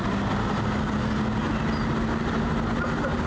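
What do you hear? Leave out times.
6-inch FPV freestyle quadcopter's brushless motors and propellers running in flight. A steady hum rises slightly in pitch, under a loud rushing hiss.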